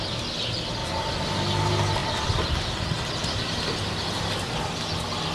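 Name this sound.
car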